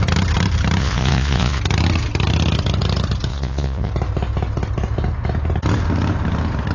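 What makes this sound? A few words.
motorcycle engine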